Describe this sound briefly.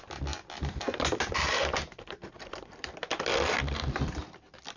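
Plastic toy packaging being pulled open by hand on a doll box: irregular sharp clicks and cracks, with a few longer rustling stretches.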